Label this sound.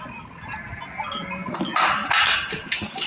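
livestock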